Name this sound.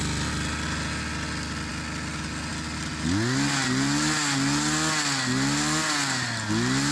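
brush cutter engine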